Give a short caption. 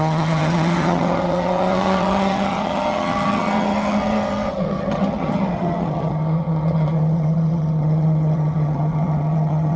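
Subaru STI race car's turbocharged flat-four engine under hard load on track, heard from inside the stripped cabin.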